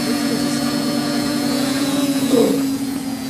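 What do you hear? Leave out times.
Quadcopter's brushless motors and propellers hovering with a steady buzzing hum and a thin high motor whine above it.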